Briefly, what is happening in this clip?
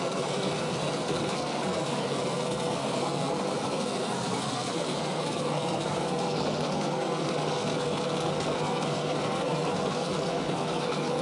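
Drag-racing dragster's engine idling loudly and steadily, with no revving.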